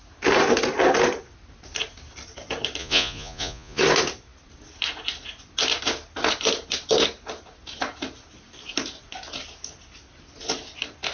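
Chunks of pine bark orchid substrate crunching and rattling in scattered short bursts as they are dropped and pressed by hand into a clear plastic pot.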